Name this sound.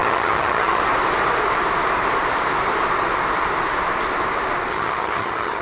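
applause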